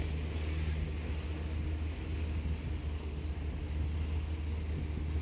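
Motorboat engine running with a steady low drone as the boat cruises, with water rushing past the hull and wind on the microphone.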